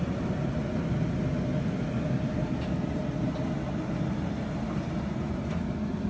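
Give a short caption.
Steady low noise of water boiling under a stainless steel steamer pot.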